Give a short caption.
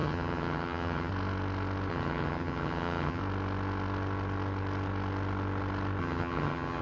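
A vintage lightweight superbike racing motorcycle's engine, heard from on board, runs at high revs down a straight.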